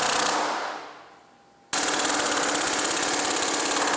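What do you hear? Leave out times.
Pneumatic air hammer running in rapid repeated strikes, driving the caulked edge of a filter cloth into the groove of a filter press chamber plate.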